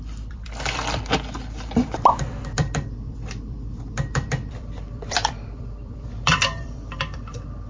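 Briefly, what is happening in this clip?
Water running and splashing in short, irregular spells, with scattered clinks and knocks.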